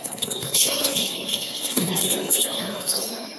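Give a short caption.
Basketball shoes squeaking on a gym's hardwood court during play: many short, high-pitched squeaks in quick succession, with scattered sharp knocks.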